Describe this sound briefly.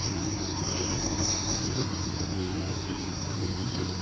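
Steady mechanical hum with a low drone, an even hiss and a faint high whine, the constant background noise of running equipment; no distinct handling sounds stand out.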